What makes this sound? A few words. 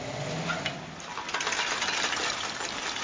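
car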